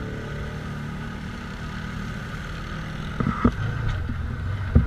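Side-by-side off-road vehicle engine running steadily, getting louder about halfway through as it drives onto a rocky trail, with a few sharp knocks from the machine bumping over rocks.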